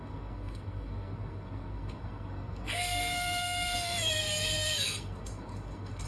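Electric precision screwdriver running for about two seconds, driving a small M2 screw into a servo bracket: a steady motor whine that dips slightly in pitch partway through.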